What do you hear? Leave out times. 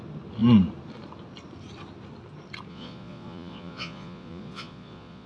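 Someone chewing crispy fried batagor (fish dumplings in fried wonton skin).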